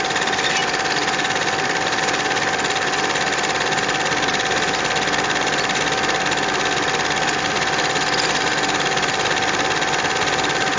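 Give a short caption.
Film projector running steadily: an even mechanical whir with a constant hum-like tone and no change throughout.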